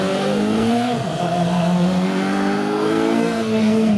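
Citroën C2 rally car's engine at high revs under hard acceleration. The pitch climbs, dips sharply at a gear change about a second in, then climbs again and drops once more near the end as the car passes close by.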